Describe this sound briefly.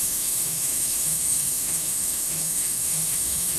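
Sliced onions sizzling in hot ghee.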